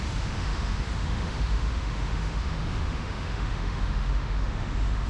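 Steady city-centre street ambience: a constant low traffic rumble under an even hiss, with no single event standing out.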